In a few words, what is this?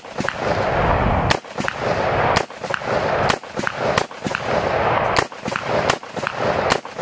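rifle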